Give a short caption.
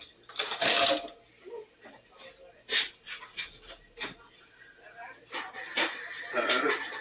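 Kitchenware being handled: a disposable aluminium foil pan and dishes clinking and knocking in a quick, irregular series.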